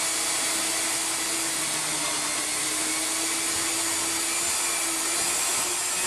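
Rig-mounted electric diamond core drill running steadily, its motor giving a constant hum and whine as the core bit cuts into the concrete wall.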